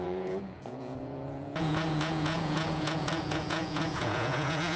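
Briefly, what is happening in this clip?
Cars launching and accelerating hard down a drag strip, their engines revving up in rising pitch and dropping back at each gear change. The sound changes abruptly several times, from one car's run to another's.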